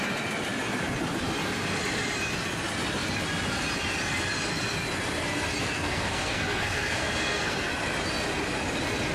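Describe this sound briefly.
Double-stack container freight train rolling past: a steady rumble and clatter of well-car wheels on the rails, with a thin wheel squeal wavering up and down over it.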